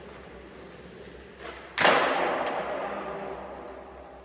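Skateboard wheels rolling on concrete, then a light tap and, about one and a half seconds in, a loud smack of the skateboard deck hitting the concrete floor, echoing through the concrete parking garage.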